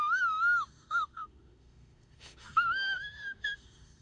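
A man's high-pitched, squealing wheeze of a laugh that warbles up and down for about the first second. It breaks into a couple of short squeaks, then comes back as a steadier squeal later on.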